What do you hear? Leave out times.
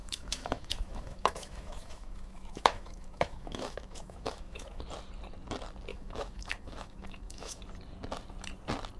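Close-up eating sounds: crunching into hard taco shells and chewing.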